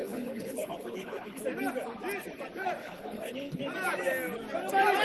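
Overlapping chatter of several voices from players and onlookers at a football match, people talking and calling out at once, growing louder near the end.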